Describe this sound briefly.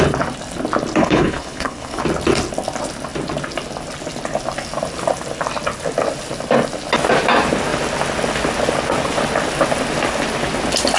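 A pot of chicken broth boiling at a steady bubble.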